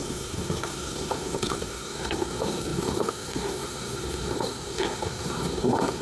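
Light, scattered taps and clicks of sliced carrot pieces being picked up by hand off a bamboo cutting board, with a quicker flurry of clicks near the end, over a steady faint hiss.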